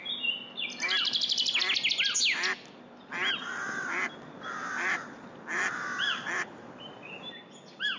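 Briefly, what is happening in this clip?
A mix of bird calls: many short, arched chirps and twitters.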